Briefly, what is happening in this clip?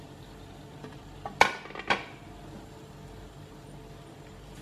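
Raw chicken pieces and a plastic plate knocking against a metal wok of simmering spice broth.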